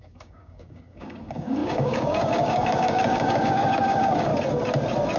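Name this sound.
sewing machine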